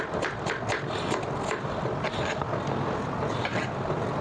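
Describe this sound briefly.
Chef's knife chopping celery on a cutting board.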